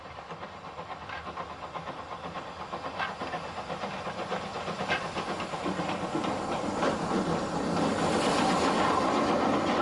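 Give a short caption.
Steam tank locomotive hauling a train of coaches, approaching and passing close by.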